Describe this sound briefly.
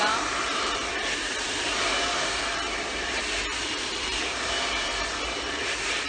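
Handheld hair dryer running steadily, blowing onto long hair being styled over a round brush.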